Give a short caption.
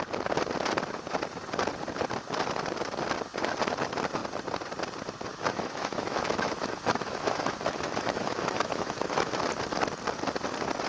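Wind rushing over the microphone of a camera mounted on a moving motorcycle at road speed, heard as a steady, crackling rush of noise that covers any engine sound.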